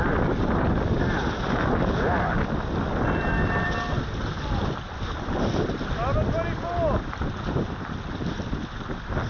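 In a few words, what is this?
wind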